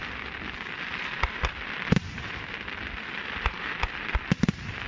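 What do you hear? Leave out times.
Aerial fireworks display: shells bursting in quick succession with sharp bangs.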